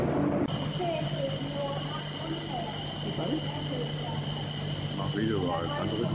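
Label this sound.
machinery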